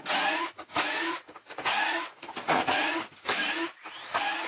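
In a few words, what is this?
power tool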